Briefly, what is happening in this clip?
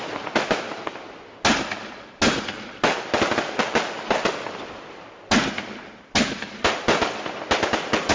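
Professional fireworks display heard close to the launch area.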